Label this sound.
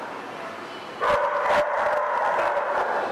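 dog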